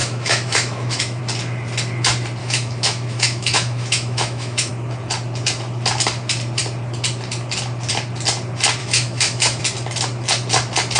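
A plastic Skewb twisty puzzle being turned by hand: faint, quick, irregular plastic clicks, several a second, over a steady low hum.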